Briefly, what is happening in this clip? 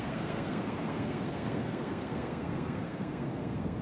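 Ocean surf breaking and washing in a steady rush, with wind noise on the microphone.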